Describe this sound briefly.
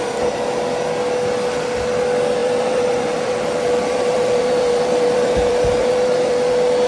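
Bagless upright vacuum cleaner running on carpet: a steady motor whine over a rush of suction.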